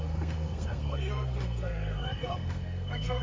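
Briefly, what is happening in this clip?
Engine of an open-top car driving on the road. Its pitch rises and falls several times as it speeds up and slows, with men's voices talking over it.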